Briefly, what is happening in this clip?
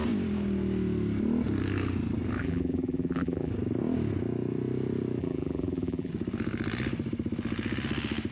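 Quad ATV engine running and revving up and down along a rough dirt trail, with knocks and clatter as it bounces over bumps.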